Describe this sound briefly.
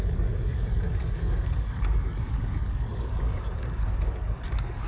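Wind buffeting the microphone and road noise from a bicycle being ridden.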